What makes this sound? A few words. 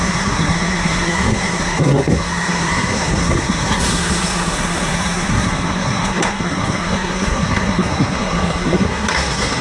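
hydraulic pump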